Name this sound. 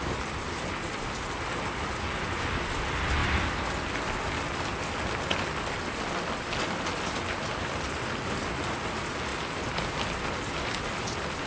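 rain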